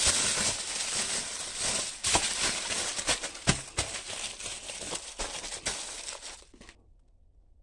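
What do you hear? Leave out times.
Aluminium foil crinkling and crumpling as it is folded by hand around a rock sample.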